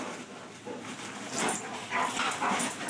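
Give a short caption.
Two German Shepherds play-fighting, making a string of short, irregular dog vocal sounds.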